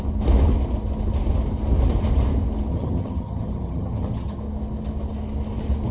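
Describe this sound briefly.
Inside a London double-decker bus.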